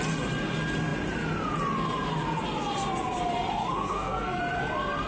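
A siren wailing, its pitch sliding slowly down over about two and a half seconds and then climbing back up.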